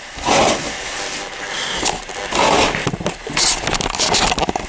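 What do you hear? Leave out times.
Handling noise from the camera being picked up and moved.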